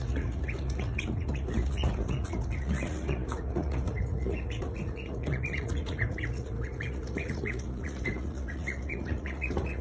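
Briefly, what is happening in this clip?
A group of ducklings peeping without pause as they feed, many short, high peeps overlapping one another.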